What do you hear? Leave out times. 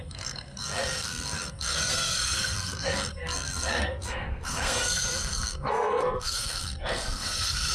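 Fishing reel buzzing in repeated stretches while a hooked crevalle jack fights on the line.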